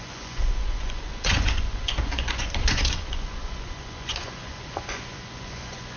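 Computer keyboard being typed on: a scattering of faint keystrokes, most of them in the first half, then a few sparser ones.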